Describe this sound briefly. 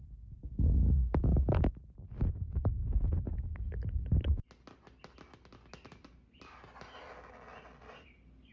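Staged ASMR trigger sounds that the objects being touched do not make.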